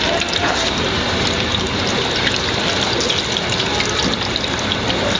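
Filled pancakes deep-frying in a wide pan of hot oil: a steady sizzle peppered with fine crackles.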